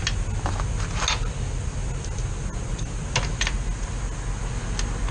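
A few scattered light clicks and taps of the oil drain plug being threaded back into a Kawasaki Ninja 400's engine by hand, the sharpest about a second in, over a low steady background rumble.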